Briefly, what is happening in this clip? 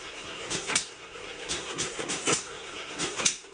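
Homemade engine converted from a two-cylinder air compressor, turning over and firing unevenly.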